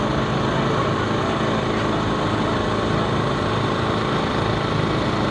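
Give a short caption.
A small engine running steadily: an even, unchanging hum with a constant low drone.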